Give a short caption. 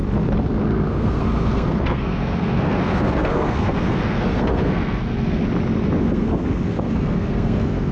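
Yamaha WR250X's single-cylinder four-stroke engine running while riding along, with wind rushing over the microphone.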